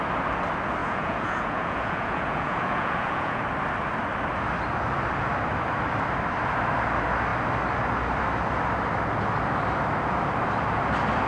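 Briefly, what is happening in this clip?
Steady rumble of road traffic mixed with an E-series electric metro train running on an open-air track.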